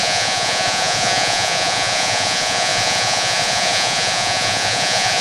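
Handheld hair dryer running steadily on airbrushed paint: an even rush of air with a faint steady whine in it.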